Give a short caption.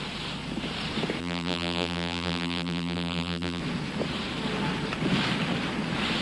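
Wind blowing in gusts.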